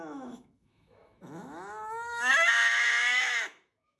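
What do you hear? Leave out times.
White long-haired cat yowling angrily: four long drawn-out howls, the first two falling away in pitch and the last two much louder.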